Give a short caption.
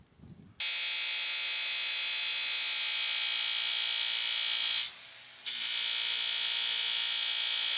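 Bench grinder spinning a cotton buffing wheel, with steel gun parts pressed against it and polished ahead of hot bluing: a steady motor whine with the hiss of metal on the wheel.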